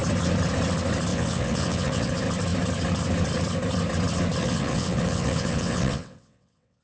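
1970 Plymouth Cuda pro street car's engine idling steadily, then fading out about six seconds in.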